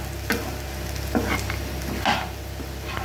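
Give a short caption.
Steel ladle stirring fried chickpeas into masala in a frying pan, with about nine sharp scrapes and knocks of the ladle against the pan over a low sizzle.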